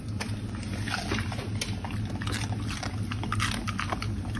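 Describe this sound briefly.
A dachshund crunching and chewing a piece of green vegetable taken from a hand, in many short, sharp crunches.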